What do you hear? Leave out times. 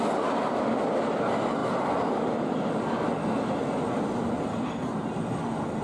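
Tokyo Metro Ginza Line 1000 series subway train running into an underground station and slowing to a stop. A loud rumble of wheels on rail fades as it slows.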